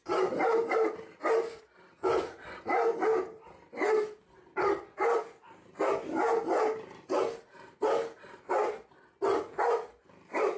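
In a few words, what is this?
dog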